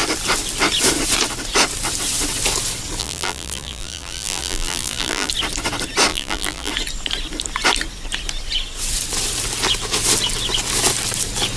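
Male red kangaroo sniffing at a female to check whether she is ovulating: short, irregular sniffs a few times a second.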